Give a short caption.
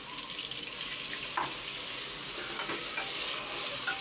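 Sliced onions sizzling steadily as they fry in hot vegetable oil in a pressure cooker, stirred with a metal slotted spoon.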